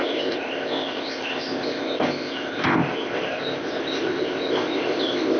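Wakeboard boat's engine idling with a steady low hum, with a sharp knock about two and a half seconds in.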